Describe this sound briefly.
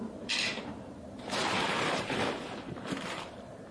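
Rustling and crinkling of bags and wrapping as things are rummaged through and lifted out of an open suitcase, with a few short rustles.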